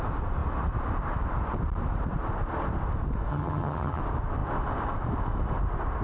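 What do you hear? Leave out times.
G-Moto Cross X Pro 125 cc fuel-injected moped riding along with its engine running, mixed with steady wind and road noise on the onboard microphone. The sound is loud and even throughout, with the engine note drifting only slightly.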